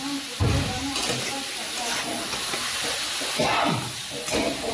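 Metal spatula stirring and scraping mushrooms in a kadhai over a steady frying sizzle, with several separate scrapes against the pan.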